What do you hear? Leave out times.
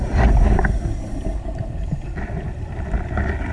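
Scuba diver's breathing heard underwater.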